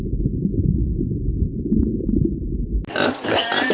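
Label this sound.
pig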